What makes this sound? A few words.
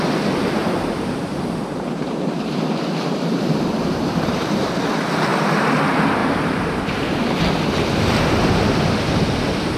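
sea waves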